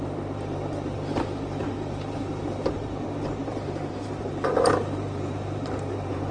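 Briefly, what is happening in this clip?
Steady low motor hum of a lapidary sanding machine.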